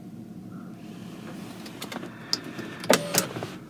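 Electric motor of a 2008 Nissan Murano's panoramic sunroof running with a low, steady hum, with a few sharp clicks and knocks in the second half.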